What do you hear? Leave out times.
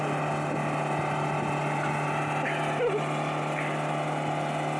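SUV engines held at high, steady revs while straining against each other in a tow-rope tug of war.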